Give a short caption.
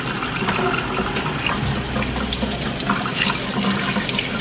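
Kitchen faucet running steadily, its stream splashing onto berries in a plastic colander in the sink as they are rinsed.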